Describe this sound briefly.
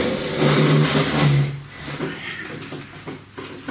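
Rustling and handling noises of a tinsel garland being hung along a wall.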